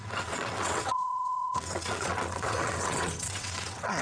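A single censor bleep: one steady high beep, just over half a second long, about a second in, with all other sound cut out beneath it. Around it, background noise with a low hum.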